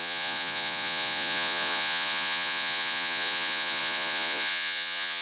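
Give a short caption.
A grasstrack dirt bike's Kawasaki Ninja 150 two-stroke engine running through its expansion-chamber exhaust, held at fairly steady revs.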